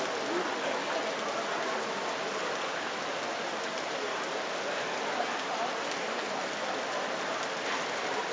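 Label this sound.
stream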